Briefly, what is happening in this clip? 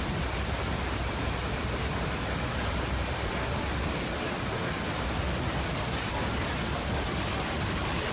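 Niagara Falls pouring into the churning river at its base: a steady, loud rush of water.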